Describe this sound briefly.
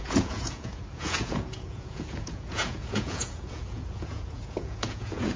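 Packaging being handled and opened to unbox a motorcycle swing arm: scattered knocks and clicks, with several bursts of rustling or tearing.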